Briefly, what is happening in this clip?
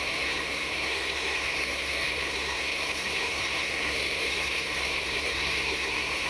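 Flex 3401 VRG forced-rotation dual-action polisher running steadily at speed setting 5, its foam pad working polish into car paint under light pressure.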